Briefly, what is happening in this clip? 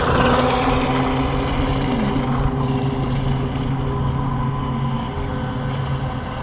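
WLtoys WL915-A RC jet boat's brushless motor and water-jet drive running out on the water as a steady whine over the rush of spray.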